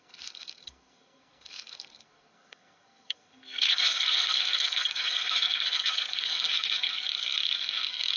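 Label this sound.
roulette wheel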